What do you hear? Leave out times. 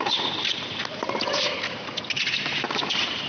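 Tennis rallies on a hard court: racquet strikes on the ball and ball bounces, coming irregularly one after another.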